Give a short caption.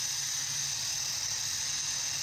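Handheld angle grinder running steadily and grinding a steel piece held in a vise, its note shifting a few times as the pressure on the disc changes.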